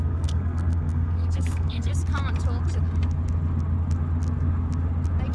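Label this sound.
car interior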